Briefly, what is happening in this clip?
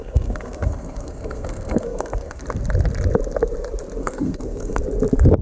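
Muffled underwater water noise picked up by a submerged camera: a low rumbling and sloshing of moving water, with a thin hiss that switches abruptly on and off a few times.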